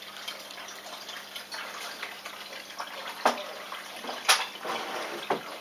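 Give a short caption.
Steady trickle and splash of water running in a turtle aquarium, over a faint steady hum.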